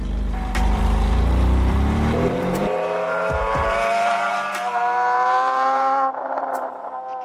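Porsche 991 Carrera S flat-six running through a Fi valved aftermarket exhaust under hard acceleration: a deep rumble at first, then the engine note climbs steadily through the revs and drops away about six seconds in.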